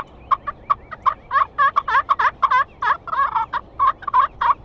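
A Triple T's pot-style friction turkey call played with two strikers at once, imitating two hen turkeys calling over each other: a quick, continuous run of short yelps, about four or five a second.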